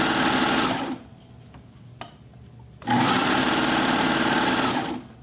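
Serger (overlock machine) running in two short bursts with a pause of about two seconds between, stitching elastic onto a pant waistband.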